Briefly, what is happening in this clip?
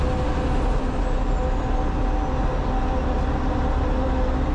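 Cummins X15 inline-six diesel of a Kenworth T800 dump truck pulling on the road, heard from inside the cab along with road noise.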